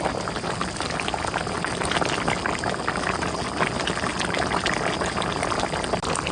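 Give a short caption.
A large pot of pork rib soup boiling hard, with bubbling and liquid sloshing as it is ladled into a ceramic bowl.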